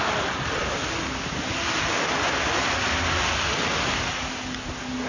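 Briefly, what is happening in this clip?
Fischer S-Bound 98 skis sliding downhill through snow.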